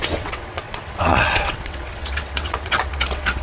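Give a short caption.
Metal spoon clicking and scraping inside a snow crab's top shell as the crab innards are scooped out and eaten.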